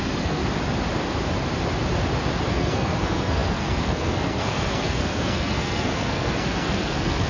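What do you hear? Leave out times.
Dettifoss, a large glacial waterfall, heard close from the canyon rim as a loud, steady rush of falling water and spray.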